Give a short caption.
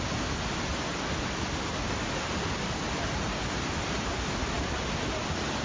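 Krimml Waterfalls: a steady rush of falling and churning white water.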